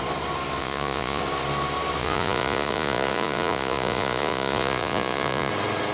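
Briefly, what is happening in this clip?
Skid steer loader engine running steadily while its side discharge bucket dumps sand.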